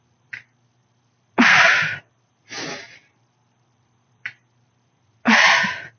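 A woman breathing hard under a heavy kettlebell deadlift: a loud breath about one and a half seconds in, a softer one after it, and another loud breath near the end.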